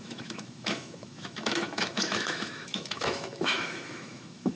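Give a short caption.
Irregular clicks and knocks of handling as a gloved hand works at a sheet-metal electrical box and its wiring, with some rubbing and rustle between them.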